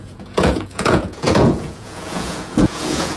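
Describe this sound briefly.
A large cardboard shipping box being handled and unpacked on a concrete floor: a string of thumps, knocks and scrapes as the box is tipped, slid and opened and the metal parts inside shift.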